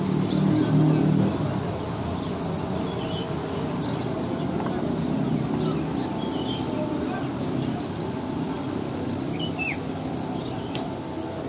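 Steady high-pitched drone of insects over a low outdoor rumble that swells briefly about half a second in, with a few short chirps scattered through.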